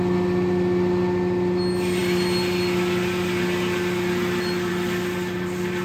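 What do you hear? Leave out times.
Corley circle sawmill running steadily under engine power.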